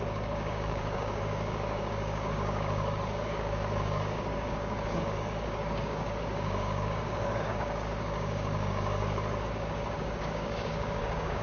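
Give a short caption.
Diesel engines of a JCB backhoe loader and a farm tractor running steadily at idle.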